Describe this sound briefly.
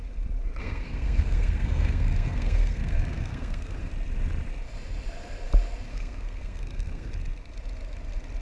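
Wind rushing over a body-mounted camera's microphone in wingsuit and parachute flight: a steady low rumble that swells and fades in gusts.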